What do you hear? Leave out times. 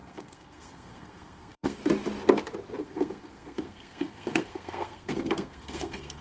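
Empty plastic milk bottle being batted, bitten and pushed across grass by an Airedale puppy: irregular hollow plastic knocks and crackles, at times several in quick succession.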